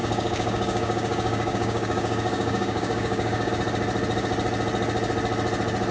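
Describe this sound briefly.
Steady drone of an engine or motor running at a constant speed, with a few faint metallic clicks of hand tools on an engine being reassembled.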